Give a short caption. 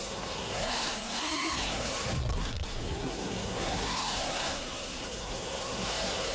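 FPV quadcopter's electric motors and propellers whining, the pitch swooping up and down again and again as the throttle is punched and released.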